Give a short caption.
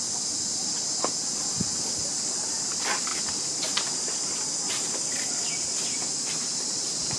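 Steady high-pitched drone of an insect chorus.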